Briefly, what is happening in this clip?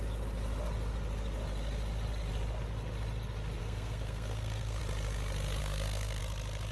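Diesel engine of an old Belarus MTZ tractor running steadily under load as it drives a rotary tiller through the soil.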